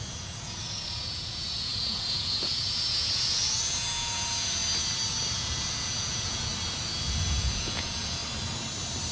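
Radio-controlled model biplane in flight: its motor and propeller make a high whine that dips, then rises and is loudest about three and a half seconds in as the plane passes overhead, then holds steady and slowly fades.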